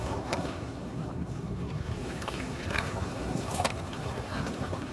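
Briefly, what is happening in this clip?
Shallow sea water lapping and trickling around a wading angler, with a few small splashes and clicks.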